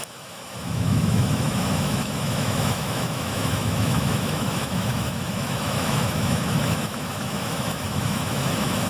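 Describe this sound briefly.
Heavy rain pouring down and floodwater rushing along a flooded street, heard as a steady hiss.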